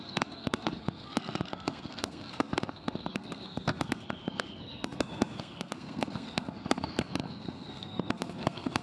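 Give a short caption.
Fireworks display: a rapid, continuous barrage of sharp bangs and crackles from shells and low set pieces, with high tones sliding slowly down in pitch running through it.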